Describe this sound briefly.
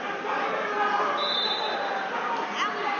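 Indistinct chatter of many voices echoing in a gymnasium.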